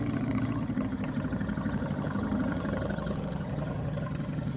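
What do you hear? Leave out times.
A vehicle engine running steadily with a fast, even firing pulse.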